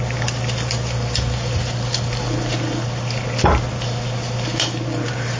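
Gloved hands unwrapping a wet gauze bundle around a dyed egg and working off its rubber band: faint handling noise with a few short sharp clicks, the loudest a little past halfway and about a second later, over a steady low hum.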